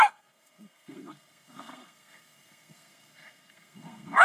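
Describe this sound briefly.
A Dogo Argentino puppy and a poodle play-fighting.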